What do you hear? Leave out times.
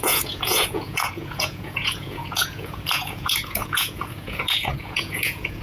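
Close-miked eating of spicy snails: chewing and sucking at the shells, with many short, sharp clicks and smacks as shells are handled and bitten.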